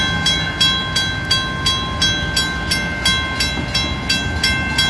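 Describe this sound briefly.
Grade-crossing bell dinging rapidly and steadily as a Brightline Siemens Charger SCB-40 locomotive approaches the crossing.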